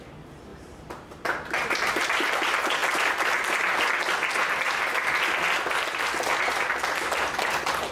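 Audience applauding, the clapping starting suddenly about one and a half seconds in and dying down near the end.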